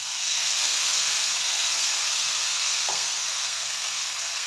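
Marinated whole pomfret sizzling in hot oil in a frying pan. The steady hiss of shallow frying starts suddenly as the fish goes in and then holds even.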